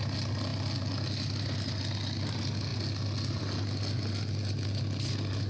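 Homemade compressor prototype running: a loud, steady low hum with a hiss of air above it.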